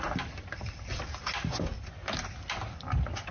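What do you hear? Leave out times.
Hard plastic clicking and scraping as an aftermarket grille's plastic clips are pushed and worked against the front bumper to line them up with its holes. Irregular faint clicks and small knocks.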